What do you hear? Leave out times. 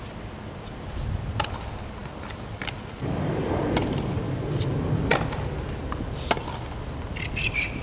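Tennis balls bouncing and being struck on an outdoor hard court.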